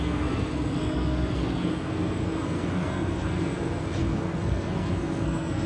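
Cummins N14 diesel engine of a Kenworth W900L truck running steadily as the truck drives, heard inside the cab as a continuous drone.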